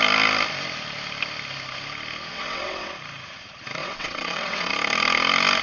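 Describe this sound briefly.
Dirt bike engine heard from the bike itself, revving up and down in repeated surges as the throttle is opened and closed through corners and straights, over a steady rush of riding noise.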